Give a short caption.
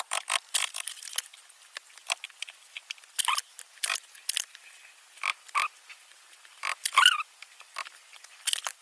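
Sped-up timelapse handling noise: quick, irregular rustles and clicks of a sheet of gold transfer foil and a pen being worked over a paper print.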